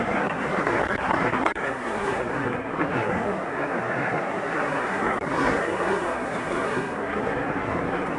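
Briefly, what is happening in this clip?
Wind buffeting a helmet-mounted camera's microphone during a run down a powder-covered ski trail, mixed with the steady hiss of sliding through fresh snow; the rushing noise swells and eases with the turns.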